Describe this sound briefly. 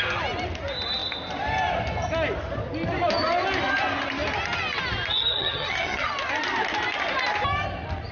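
Basketball bouncing on a gym's hardwood floor during play, with repeated sharp bounces and short high squeaks, amid the voices of players and onlookers.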